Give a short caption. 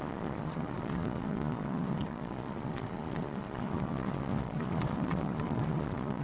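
Steady road and tyre noise inside the cabin of a Honda Freed Hybrid on the move.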